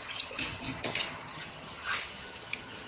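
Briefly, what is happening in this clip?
Hands mixing and kneading a wet, sticky flour-oil-water dough in a plastic bowl: irregular squelching and patting with scattered sharp clicks.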